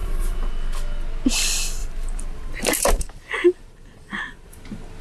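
Steady low rumble of a car cabin. About three seconds in, a thump and the rumble cuts off. A short breath comes before it, and a few faint, brief murmurs after.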